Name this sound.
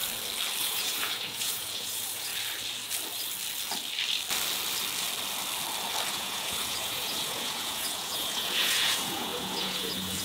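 fowl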